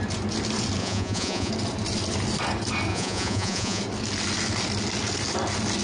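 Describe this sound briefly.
Aluminium foil crinkling and crackling as it is handled and folded around a rolled egg roll, with many small crackles throughout.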